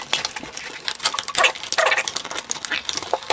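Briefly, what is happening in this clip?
A pet whining in short, high, wavering calls that come in clusters with gaps. Scattered clicks and rustles come from a cardboard doll box being handled.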